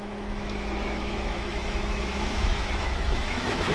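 Jeep Wrangler Rubicon JKU engine working under load as it crawls up a rock ledge. The low rumble grows louder about halfway through as the front wheel climbs.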